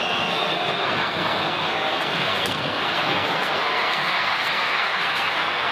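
Steady crowd noise in an ice hockey arena during play, with a faint sharp click about two and a half seconds in.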